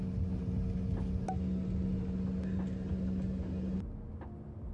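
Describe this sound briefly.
Airliner engine drone and rumble heard from inside the cabin, with a steady hum.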